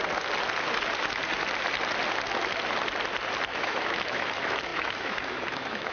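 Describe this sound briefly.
A large theatre audience applauding.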